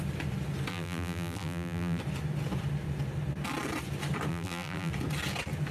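Glossy paper brochure rustling and crinkling as it is handled and folded, in scattered short rustles, with a louder rustle about three and a half seconds in.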